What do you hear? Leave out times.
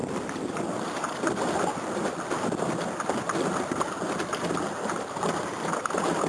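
Water splashing and lapping as a wooden radio-controlled model sailing yacht's hull cuts through small waves, with wind buffeting the microphone throughout.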